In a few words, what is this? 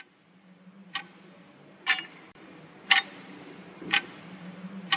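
watch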